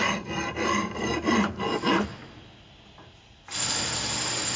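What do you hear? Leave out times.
Milling machine running as it machines a steel packing piece, with a steady hum carrying held tones.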